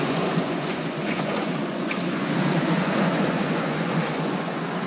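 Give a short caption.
Surf breaking and washing on a shingle beach, a continuous rushing that swells and fades, with wind gusting on the microphone.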